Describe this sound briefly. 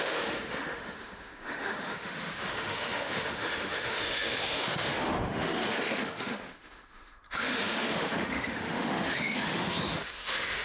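Arrma Kraton 6S RC monster truck's brushless motor whining in bursts as it accelerates.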